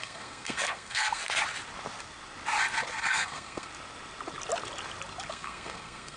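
A hooked rainbow trout thrashing and splashing at the surface of the water, in two bursts of splashing about a second apart, the first near the start and the second about three seconds in.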